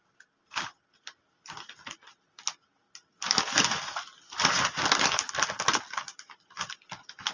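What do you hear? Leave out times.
Crinkling of a plastic snack-chip bag being handled.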